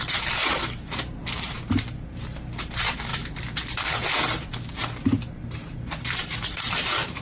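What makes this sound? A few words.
foil wrapper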